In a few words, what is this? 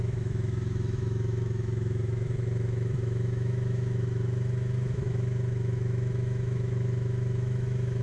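engine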